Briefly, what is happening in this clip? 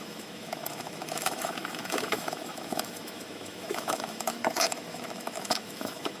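Scattered small clicks, clinks and taps of aluminium servo brackets, screws and a screwdriver being handled and fitted together, with a few louder knocks.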